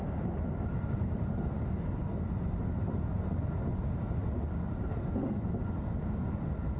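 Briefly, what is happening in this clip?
JR electric train running steadily at speed, heard from inside the front of the lead car: an even rumble of wheels on rail with a thin steady whine above it and a few faint clicks from the track.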